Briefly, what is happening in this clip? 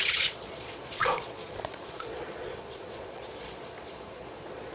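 Angora ferret paddling in shallow bathwater in a bathtub, making irregular splashes, about ten short ones with quieter moments between.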